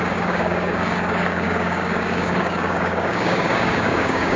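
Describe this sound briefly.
Robinson R22 Beta II piston helicopter flying low overhead: a steady engine drone with rapid rotor-blade chop.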